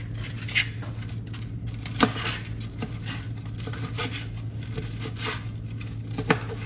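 Chef's knife cutting through a crispy fried chicken tender on a plastic cutting board: crackling crunch of the breading, with three sharper knocks as the blade meets the board, about 0.5, 2 and 6.5 seconds in.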